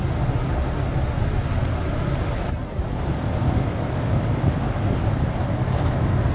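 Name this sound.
wind noise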